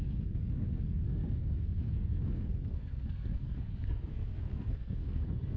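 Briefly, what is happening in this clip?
Wind buffeting the microphone of an action camera on a selfie stick in a gliding paraglider, a loud low rush of noise.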